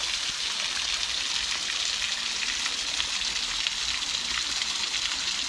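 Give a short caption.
Water from a small waterfall falling over a rock ledge and splashing steadily into a shallow rock pool, an even hiss of running and spattering water.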